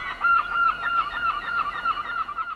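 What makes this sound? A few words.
bird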